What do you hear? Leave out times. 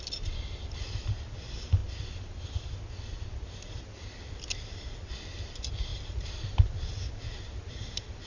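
Small metallic clicks and jingles of carabiners and quickdraws on a climbing harness as they are handled and clipped, over a low rumble of wind on the microphone. There are a couple of sharper knocks.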